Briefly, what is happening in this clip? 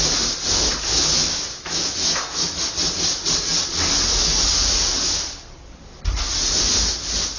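Paint roller rubbing over a painted surface in repeated back-and-forth strokes.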